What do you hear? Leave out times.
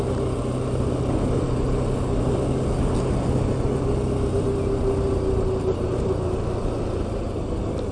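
Motorcycle engine running while riding along a rough country road.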